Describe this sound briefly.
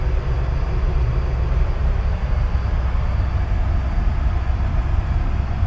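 Airbus A319 cabin noise in flight.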